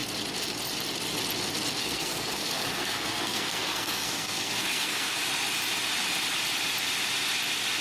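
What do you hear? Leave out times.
Caterpillar 950M wheel loader's diesel engine and a gravel screening plant running together in a steady, dense machinery din.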